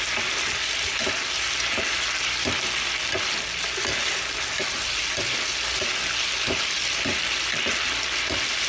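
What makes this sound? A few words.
frying pan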